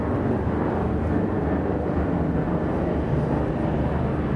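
Boeing 747-400's four turbofan engines at climb power, heard from the ground as the jet climbs away: a steady, even rumble.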